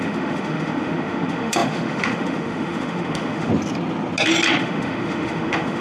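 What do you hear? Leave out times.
Scissors cutting a strip of glittery paper.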